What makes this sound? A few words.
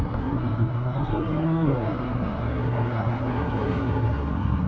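car engine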